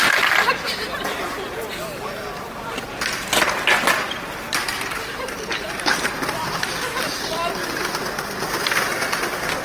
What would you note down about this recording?
skater auf der koelner domplatte, project: social ambiences/ listen to the people - in & outdoor nearfield recordings